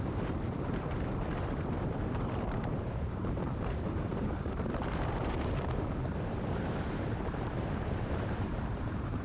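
Wind buffeting the microphone over the engine and road noise of a moving pickup-truck taxi, heard from its open rear bed. The rush is steady and eases briefly near the end.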